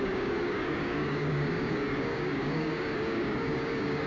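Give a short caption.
Syma X5C-1 quadcopter's four small electric motors and propellers whining loudly, heard up close through its own onboard camera. The pitch wavers up and down as the throttle changes to hold and move the drone.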